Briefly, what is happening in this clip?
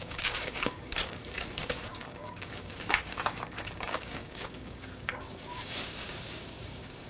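Plastic food packaging crinkling and rustling in gloved hands, with irregular sharp crackles as the package of ground chicken is opened and emptied.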